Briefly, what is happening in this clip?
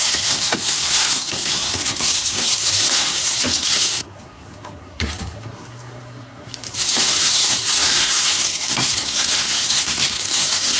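Disposable plastic glove crinkling and rustling while it handles and rubs seasoning into a raw beef block in a stainless steel tray.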